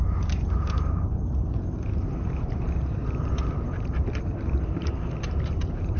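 A dog's collar tags jingling and its claws clicking on a fiberglass boat deck as it walks about, in short irregular clicks, over a steady low rumble.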